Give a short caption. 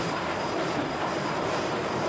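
Climax geared steam locomotive working along the line, heard from an open car just behind its tender: a steady mix of engine noise and the clatter of wheels on rail.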